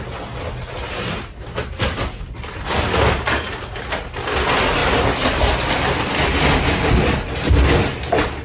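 Clear plastic bags of yarn crinkling and rustling as they are handled, growing louder and busier about two and a half seconds in, with a dull thump near the end.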